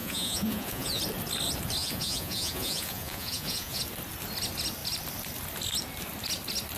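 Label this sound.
bird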